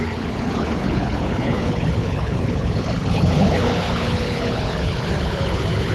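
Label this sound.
truck engine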